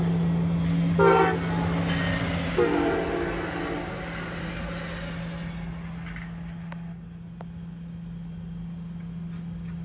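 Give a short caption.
Passenger train horn sounding several blasts.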